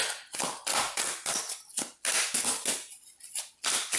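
A deck of oracle cards being shuffled by hand, with a quick, irregular run of crisp card slaps and snaps at about four to five a second.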